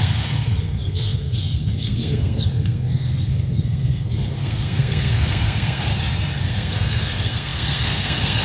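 Outdoor ambience: a steady low rumble with a faint hiss above it, and a few faint bird chirps in the first half.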